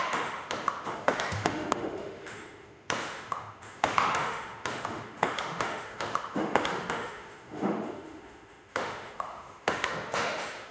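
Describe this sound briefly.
Table tennis rally.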